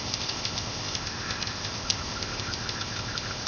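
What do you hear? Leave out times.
Night insects calling.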